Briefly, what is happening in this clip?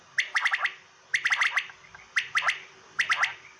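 Quail calling over and over.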